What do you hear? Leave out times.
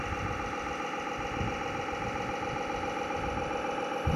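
Simulated diesel engine sound of a scale RC heavy vehicle, running steadily at a low, even speed.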